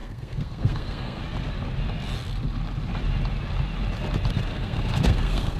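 Mountain bike riding over a rough gravel trail: tyres crunching and the bike rattling, with a low wind rumble on the microphone.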